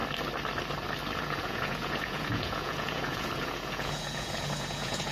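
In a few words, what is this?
simmering pot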